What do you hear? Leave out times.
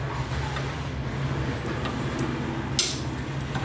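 Hand tools clinking and knocking against a Porsche 993's steel exhaust as its bolts are worked loose.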